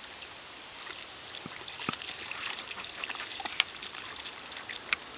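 Shallow water sloshing and splashing lightly as dogs wade through it, with a few small, sharp splashes or ticks scattered through.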